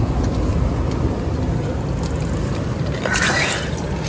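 A low steady rumble, then about three seconds in a brief splash and swish of water as a hand reaches into a shallow rock pool and stirs through loose shells.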